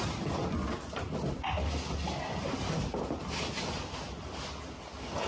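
Scattered knocks, clicks and rustles of things being handled and moved, with a short low thud about one and a half seconds in.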